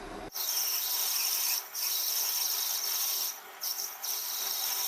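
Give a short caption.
Metal lathe turning a small metal part with a cutting tool on it, giving a steady hissing scrape.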